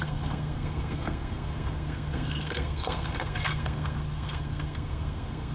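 A few light clicks and knocks, clustered about two and a half to three and a half seconds in, as a book and a wooden lectern are handled, over a steady low hum.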